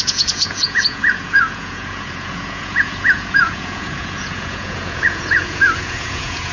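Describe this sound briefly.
Wild birds calling in the savanna.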